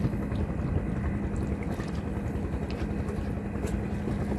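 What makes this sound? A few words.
boat engine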